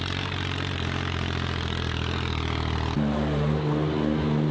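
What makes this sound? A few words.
tractor engine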